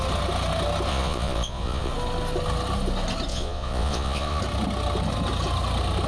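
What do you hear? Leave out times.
Diesel engines of a JCB 3DX backhoe loader and a Swaraj 744 FE tractor running steadily while the backhoe loads mud.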